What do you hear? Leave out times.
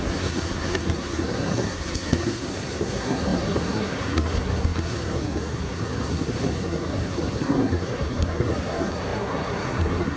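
Steady wind rush on the microphone of a camera riding on a moving road bicycle, with low road noise underneath.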